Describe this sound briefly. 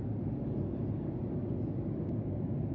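Steady cabin roar of a Boeing 767-400ER at cruise: its GE CF6 turbofans and the airflow over the fuselage make a constant low rumble.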